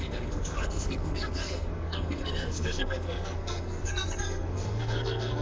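Car engine and road noise heard inside the cabin as a steady low drone, its pitch stepping up about four and a half seconds in, with people talking over it.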